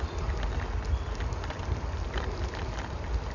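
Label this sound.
bicycle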